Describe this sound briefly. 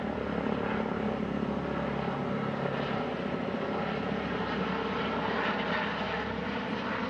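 Helicopter in low flight, its turbine engines and rotor running steadily with a slowly falling pitch as it passes and comes in toward the airport.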